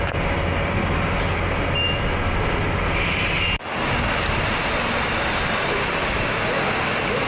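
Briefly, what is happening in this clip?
Steady factory machinery noise.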